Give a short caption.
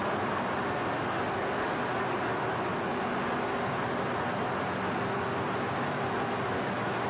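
Large marine diesel engines running in a ship's engine room: a loud, steady machinery drone with a constant hum that does not change.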